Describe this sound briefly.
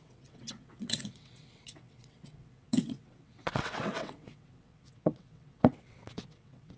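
Close handling noises: scattered clicks, knocks and scrapes as a small die-cast metal toy locomotive is picked up and set back down on a wooden tabletop.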